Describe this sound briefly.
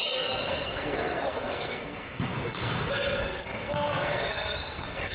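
Indoor volleyball play echoing in a large gym: players' voices and calls, repeated sharp hits of the ball, and short high squeaks of sneakers on the hardwood floor.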